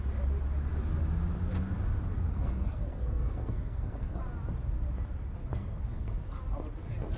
maybachufer, markt, eingang
09.09.2008 19:50
Wochenmarkt, Ein-/Ausgang Ost, Aufräumarbeiten, Ordner regelt Verkehr.
market entry east, cleanup, man regulates traffic
Berlin, 9 September